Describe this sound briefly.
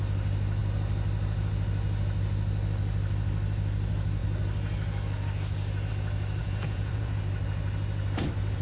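Steady low hum of a running vehicle engine, heard from inside the car.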